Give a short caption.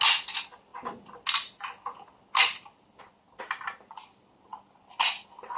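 Audio cables being plugged into the back of an Aiyima A07 MAX amplifier: irregular sharp clicks and short scrapes as RCA plugs and banana plugs are pushed into the metal-cased amp's jacks and binding posts, with handling rustle from the leads.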